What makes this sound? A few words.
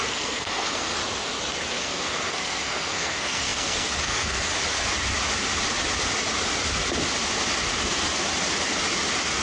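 waterfall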